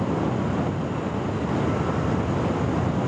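Steady rush of wind and motorcycle engine noise on the rider's microphone while cruising at about 55 km/h, loud and even throughout.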